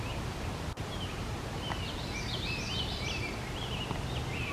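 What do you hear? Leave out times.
Woodland ambience: small birds singing in short, high chirping notes.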